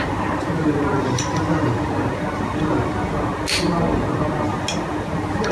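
Light clicks and taps of plastic and metal parts as a sprayer's spray lance and nozzle are handled and fitted together, with one sharper click a little past halfway.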